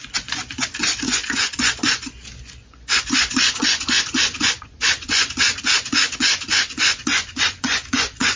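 Hand trigger spray bottle misting water onto a curly wig: a quick run of short hissing squirts, about three to four a second, with a brief pause about two and a half seconds in.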